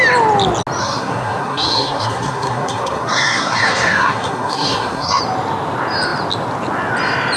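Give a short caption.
A flock of Chilean flamingos honking and calling, with many short goose-like calls overlapping.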